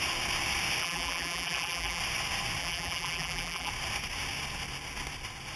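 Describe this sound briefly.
Motorcycle ridden at road speed.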